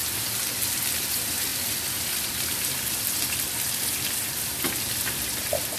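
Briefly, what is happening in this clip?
Minced garlic and chili flakes frying in hot oil in a small nonstick pan, a steady crackling sizzle.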